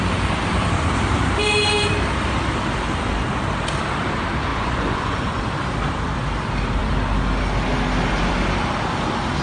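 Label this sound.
road traffic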